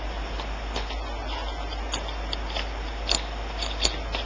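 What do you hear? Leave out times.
Scattered small plastic clicks and scrapes as the front bezel of a laptop optical drive is worked loose from its clips, over a steady low hum.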